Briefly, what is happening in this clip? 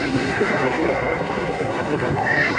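Fairground ride background.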